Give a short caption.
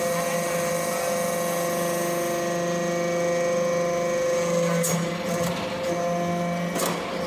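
Hydraulic metal-chip briquetting press running: a steady hum from its hydraulic power unit, broken by a few clanks and knocks as the ram cycles and briquettes are pushed out.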